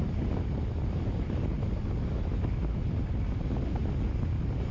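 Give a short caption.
Steady, unbroken low rumble of wind noise, with a faint high hum above it.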